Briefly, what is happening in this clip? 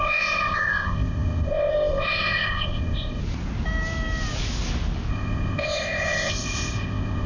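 A black cat meowing repeatedly.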